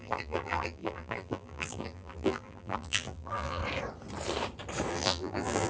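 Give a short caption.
Close-miked mouth chewing a mouthful of fried cheese pork cutlet: continuous wet chewing with many small clicks and smacks.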